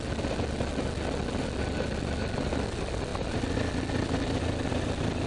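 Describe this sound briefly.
Motorcycle engine running while riding at road speed, under a steady rush of wind and road noise; the engine note shifts in pitch a few times.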